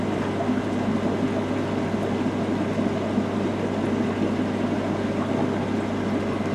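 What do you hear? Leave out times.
Steady hum of aquarium pumps and filtration with a constant wash of moving water, made of several fixed pitches over a smooth hiss.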